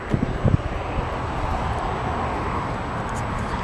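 Two short knocks in the first second as the driver's door of a 2004 Chevrolet Silverado pickup is pulled open, followed by a steady background rumble.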